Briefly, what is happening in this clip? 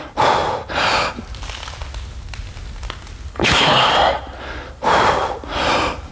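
A weightlifter breathing hard under a barbell mid-set of heavy back squats: several forceful breaths in and out.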